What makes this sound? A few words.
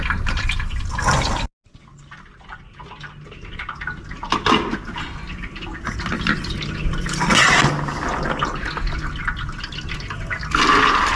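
blender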